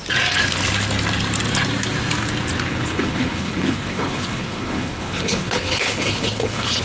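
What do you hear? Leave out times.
A perforated metal ladle scooping boiled potatoes out of a pot of water and tipping them into a steel bowl, with metal clinks of ladle against pot and bowl.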